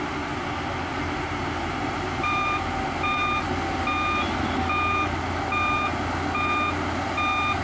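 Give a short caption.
Heavy diesel engines of a Shantui DH17 bulldozer and a dump truck running steadily.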